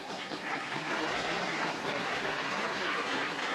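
Studio audience applauding: a few separate claps at the start, quickly building into steady, dense applause.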